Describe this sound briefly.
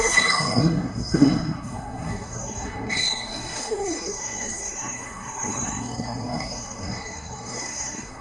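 R62 subway train's steel wheels squealing against the rails as it pulls away, over a low rumble.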